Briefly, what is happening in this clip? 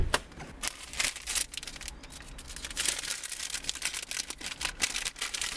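Rubbish being cleared out of a car: irregular rustling and crinkling of wrappers and bags.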